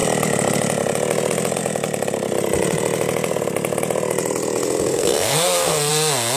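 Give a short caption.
Husqvarna two-stroke chainsaw cutting through logs.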